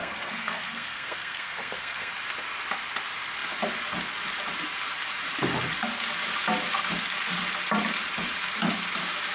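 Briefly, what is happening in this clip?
Diced vegetables stir-frying in a frying pan: a steady sizzle with scattered clicks and taps of a wooden spatula against the pan.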